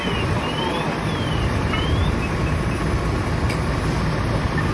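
Fire engine running nearby, a steady low rumble that grows stronger about one and a half seconds in. Over the first two seconds a faint high tone sweeps down and up several times.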